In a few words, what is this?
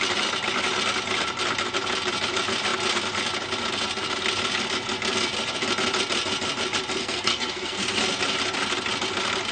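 drill press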